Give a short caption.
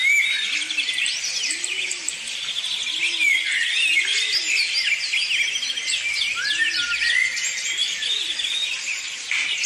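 Many small birds chirping and twittering together in a dense, unbroken chorus of short high calls and quick pitch sweeps.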